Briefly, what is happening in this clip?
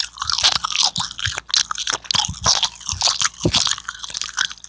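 Someone chewing a bite of homemade chicken tender close to the microphone.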